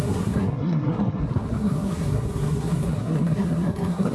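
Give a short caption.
Roller coaster chain lift pulling a wooden coaster car up the lift hill with a steady mechanical clatter.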